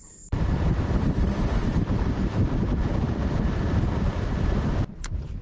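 Small outboard-powered fishing boat running at speed over open water: a steady, loud rush of motor, hull and water noise with wind on the microphone. It cuts off sharply near the end, leaving a quieter background with a couple of clicks.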